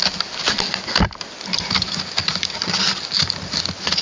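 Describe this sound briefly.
Plastic shrink-wrap being slit with a small knife and torn off a cardboard card-deck box.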